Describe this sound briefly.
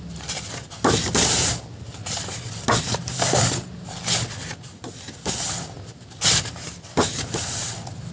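Paper pages of a thick illustration artbook being turned by hand one after another.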